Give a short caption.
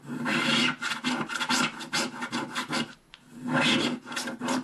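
Wooden stylus scraping the black coating off a scratch-art card in quick, short, repeated strokes, pausing briefly a few times.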